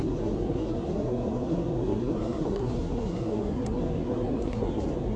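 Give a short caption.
Steady low rush of water pouring over a river dam's spillway.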